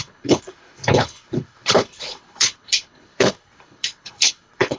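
A string of irregular knocks and clicks, about two to three a second, from someone moving about and adjusting the room lights.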